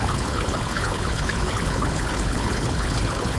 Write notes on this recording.
The Canada Memorial remembers the one million Canadians who served with British forces during the two World Wars. It faces in the direction of the Canadian port of Halifax in Nova Scotia, from where many Canadian service personnel sailed for Europe. Recorded on a Zoom H2n. There is a little wind noise as I forgot to take the wind shield with me!